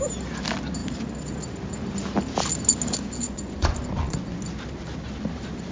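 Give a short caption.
Siberian husky puppy whining softly, with a few small sharp clicks scattered through.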